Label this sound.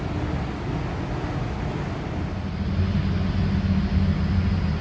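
machinery hum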